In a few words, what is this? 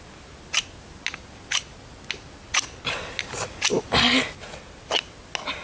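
ferro rod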